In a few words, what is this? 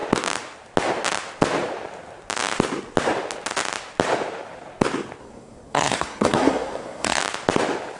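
fireworks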